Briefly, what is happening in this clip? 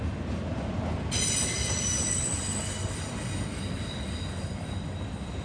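Double-stack container cars of a freight train rolling past with a steady rumble of steel wheels on rail.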